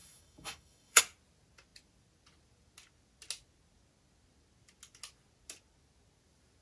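Scattered light clicks and taps at irregular intervals, the sharpest one a little over a second in and another at about three and a half seconds, over near silence.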